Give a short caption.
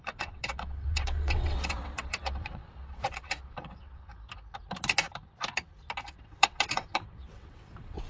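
Metal hand tool clinking and tapping against a van seat's steel runners and base as the seat is being unbolted. Irregular sharp clicks run throughout.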